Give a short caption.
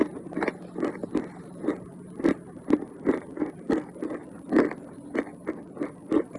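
Chewing dry chalk close to the microphone.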